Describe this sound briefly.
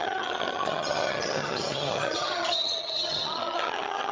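Basketball being dribbled on a hardwood gym floor, with voices and crowd noise echoing through the hall.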